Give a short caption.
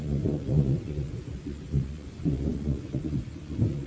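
Rolling thunder over steady rain.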